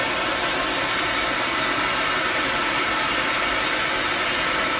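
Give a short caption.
Hand-held gas torch burning with a steady hiss, its flame heating a steel steering arm clamped in a vise to loosen a seized ball stud.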